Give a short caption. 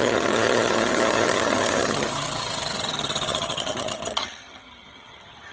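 Turbocharged single-cylinder two-stroke petrol engine running steadily and loudly on a test stand.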